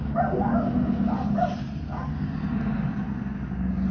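A recovery truck carrying a car pulls away with its engine running, a steady low rumble. In the first half a dog barks several short times over it.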